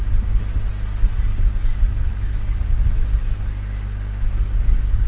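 Steady low rumble with an electrical hum beneath it, picked up by an open microphone.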